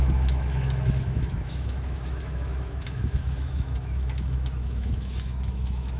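Electric rotisserie motor humming steadily as it turns a chicken on the spit inside a drum smoker, with scattered small clicks and ticks over the hum.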